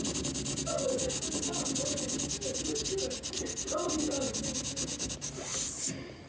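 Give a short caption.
Pencil scratching on paper in quick, even back-and-forth strokes, shading in grass.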